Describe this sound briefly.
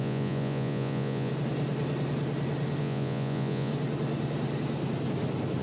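Richpeace multi-head embroidery machine stitching quilted saddle pads, running steadily with a fast, even rattle of needle strokes.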